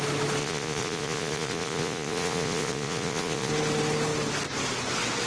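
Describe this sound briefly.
Two-stroke outboard motor running steadily, pushing the small boat along at speed, over a rush of water and wind.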